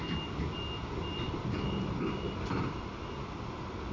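An SMU electric train's door-closing warning beeping, a high beep about twice a second, with two thuds a little over one and a half seconds in, about half a second apart, as the doors shut; the second thud is the loudest. The beeping stops soon after.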